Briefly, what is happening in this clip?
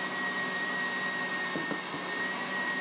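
Electric stand mixer running steadily at speed, whipping egg whites toward stiff peaks. Its motor gives a constant high whine over an even whirring noise.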